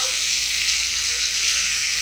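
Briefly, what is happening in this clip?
Steak sizzling steadily on a hot George Foreman contact grill.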